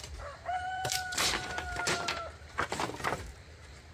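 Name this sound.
rooster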